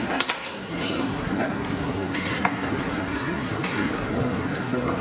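Steady roaring background of a glassblowing hot shop's furnaces and fans, with a few sharp knocks and clinks of glass and wood; the loudest comes about half a second in.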